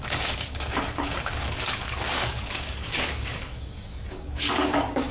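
A steel spoon clinking and scraping against a stainless steel pot as flour is spooned and shaken into it, in scattered short knocks.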